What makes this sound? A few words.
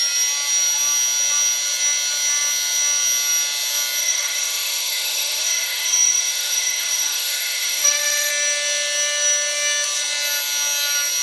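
multi-tool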